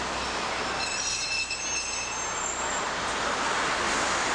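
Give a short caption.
Streetcar running on street track amid passing road traffic, a steady rush of noise.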